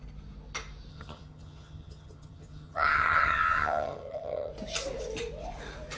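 A young child's high-pitched squeal about halfway through, loud and sliding down in pitch over a second or so, followed by more short vocal sounds. Before it come a few light clicks.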